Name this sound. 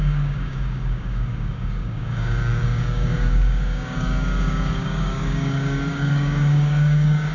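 car engine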